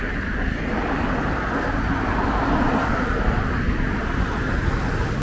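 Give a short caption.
Street traffic noise.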